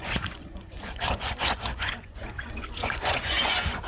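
Small fish being scrubbed by hand against a wet, rough concrete slab to clean them, a run of irregular wet rubbing and scraping strokes.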